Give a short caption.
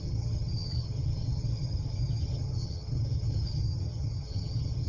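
Crickets and other night insects chirping in a steady high-pitched chorus, over a steady low rumble.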